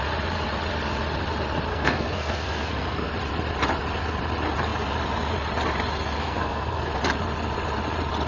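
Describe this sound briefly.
Tracked excavator's diesel engine running steadily with a strong low hum, broken by a few short clicks.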